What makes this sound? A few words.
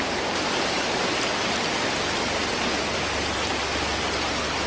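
creek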